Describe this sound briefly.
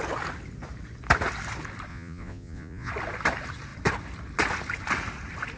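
Rubber boots wading through shallow, icy seawater among broken ice plates: irregular splashing and sloshing, with sharp cracks and knocks of ice.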